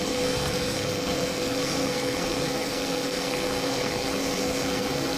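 Steady low hum with two faint steady tones under even room noise. Nothing starts or stops.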